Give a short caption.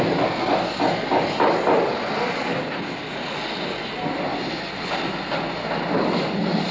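A rail trolley carrying a wooden frame rolling along a tunnel track through a set of points, its wheels clattering over the rail joints.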